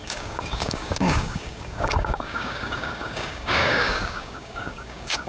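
Leafy plants rustling and snapping as they are cut with a sickle, with scattered sharp clicks and a short cluster of them about two seconds in. About four seconds in, a man lets out a loud breathy exhale.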